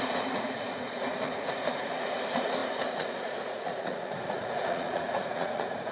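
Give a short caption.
First-generation diesel multiple unit running on the rails.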